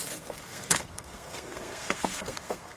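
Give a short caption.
Scattered airsoft gunfire.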